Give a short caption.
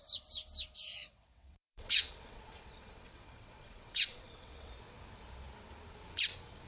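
Yellow-bellied seedeater (papa-capim) singing: a fast run of high, falling notes.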